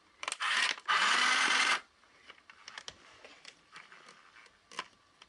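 Toy sewing machine's small motor running in two short bursts about half a second in, the second under a second long and cutting off suddenly, as it is switched on and off to find the switch. Faint clicks of handling the plastic machine follow.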